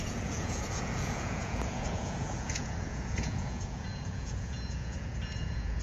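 Approaching CSX freight train heard from a distance as a steady low rumble, with faint high ticks over it.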